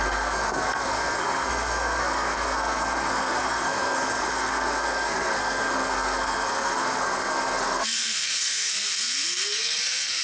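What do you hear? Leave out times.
A hand hammer striking a steel drift in the eye of a hot hammer head on the anvil.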